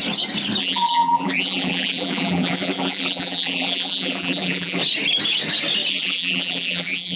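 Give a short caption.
Dense, steady chatter of many caged birds chirping at once.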